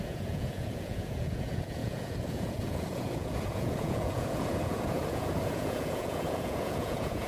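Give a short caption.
Ocean surf on a sandy beach.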